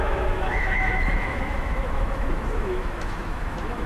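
Rugby players' shouted calls on the pitch, short rising-and-falling cries over a low rumble, with a brief steady high tone about a second in.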